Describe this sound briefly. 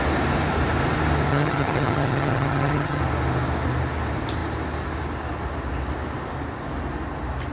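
Two Class 50 diesel locomotives' English Electric V16 engines under power on a climb, their deep drone steadily fading as the train pulls away into the distance.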